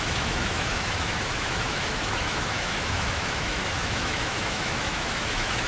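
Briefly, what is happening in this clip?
Heavy rain falling steadily.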